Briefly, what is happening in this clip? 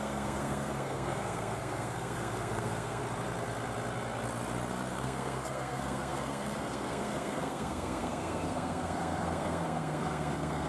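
Tractor diesel engines of a Mahindra 475 DI and a Kubota L4508, pulling together on a loaded trolley in soft paddy mud.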